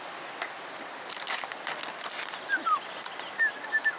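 Crinkling, crackling rustle in several short bursts about a second in, then a few faint, short, high chirps of small birds near the end.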